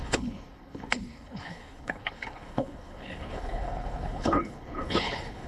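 A handful of short, sharp metallic knocks and clinks, irregularly spaced, from tools working on a truck's rear axle hub to free a half shaft sealed in with silicone.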